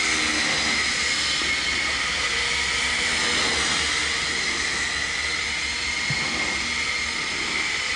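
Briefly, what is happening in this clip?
MJX F647 micro RC helicopter hovering and manoeuvring: the electric motors and spinning rotor give a steady high whine over a hiss. The whine rises and falls a little in pitch as the throttle changes.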